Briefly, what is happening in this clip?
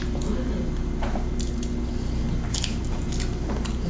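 Close eating sounds of a meal eaten by hand: wet squishing and chewing, with scattered small clicks and smacks as fingers press rice and meat on the plate. A faint steady low hum sits underneath.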